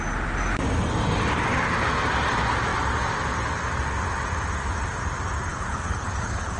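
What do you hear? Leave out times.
Insects chirping, crickets by their sound.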